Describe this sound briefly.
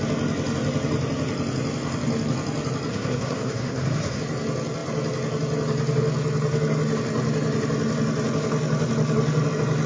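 Small double-acting two-cylinder model marine steam engine running fast and steady, with a rapid, even beat.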